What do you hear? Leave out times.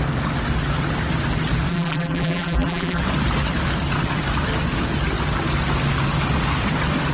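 Outboard engine of a small tour speedboat running at a steady cruising speed, a constant low drone, with water rushing along the hull.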